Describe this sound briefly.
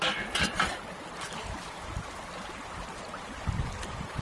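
Shallow stream running over stones.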